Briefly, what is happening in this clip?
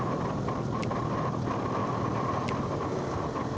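Motorcycle riding at low speed, heard from the rider's own bike.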